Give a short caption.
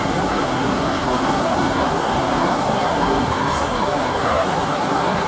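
Diesel multiple unit's engines running as the train passes.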